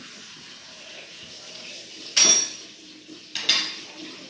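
Dishes clinking: two sharp knocks, the louder one about halfway through ringing briefly, the second a little over a second later.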